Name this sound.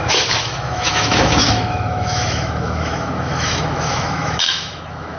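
computer fan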